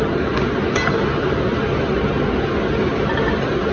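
Kitchen tongs setting broccolini down on a plate: two faint light clicks about half a second and a second in, over a steady room hum.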